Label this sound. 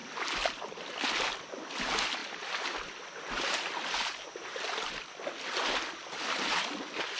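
wading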